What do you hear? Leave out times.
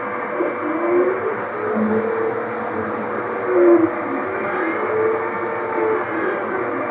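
Desktop CO2 laser running a job: a steady exhaust fan, with the stepper motors driving the laser head making hooting tones that rise and fall as the head traces a circle. The head moves through the cut without the beam cutting, because the beam attenuator is turned down.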